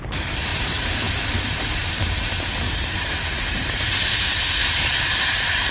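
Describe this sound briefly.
Pressurized factory holding charge of air hissing steadily out of a mini-split head unit's flare fitting as the nut is loosened.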